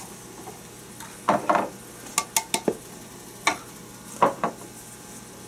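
Dry ingredients tipped from small cups into a plastic mixing bowl: a brief soft hiss of powder pouring at the start, then scattered sharp clicks and knocks as the cups tap against the bowl.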